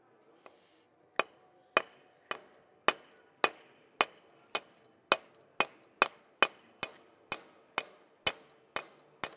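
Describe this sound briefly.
Hammer on a steel punch, driving the kingpin up out of the Sunbeam 1000hp's front stub axle: a few light taps.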